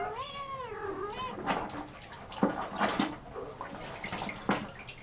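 A kitten meows once, a drawn-out meow that rises and falls in the first second and a half. It is followed by scattered splashes of water being scooped and poured over it with a dipper during a bath.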